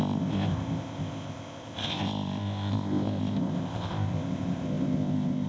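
Off-road 4x4's engine revving in surges, easing off for a moment and picking up hard again about two seconds in, as it works over rocks.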